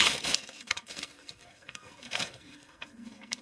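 Paper mailing envelope being torn open and rustled by hand, in short crinkling bursts, loudest about a quarter-second in and again a little past two seconds.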